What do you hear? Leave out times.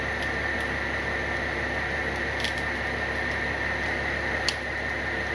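Tow truck running steadily under winching load: a constant engine hum with a steady high whine over it and a few faint ticks.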